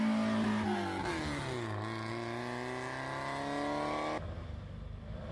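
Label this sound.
car engine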